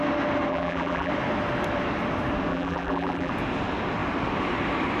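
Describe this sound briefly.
Jet airliner's engines roaring on its takeoff run, a steady rumble.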